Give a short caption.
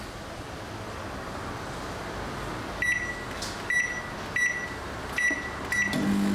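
Dishes clattering.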